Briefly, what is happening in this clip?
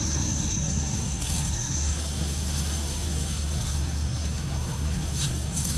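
An engine running steadily with a low hum.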